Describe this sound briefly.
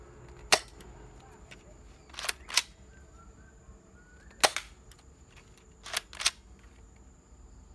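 Battery-powered toy M416 gel-bead blaster firing single shots in semi-auto mode.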